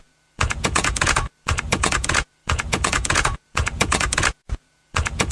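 Keys typing rapidly in runs of just under a second, about five runs separated by short pauses, with a few single clicks in between.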